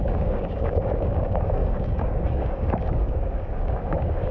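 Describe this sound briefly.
Wind rushing over a GoPro Hero9's microphone while a mountain bike rattles down a dry, rough trail.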